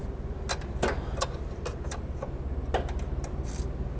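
A 13 mm wrench clicking as it tightens a bracket bolt: about nine sharp clicks at irregular intervals, over a low steady hum.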